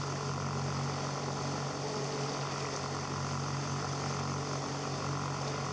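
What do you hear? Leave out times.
Small boat's outboard motor running steadily under way, with rushing water and wind hiss.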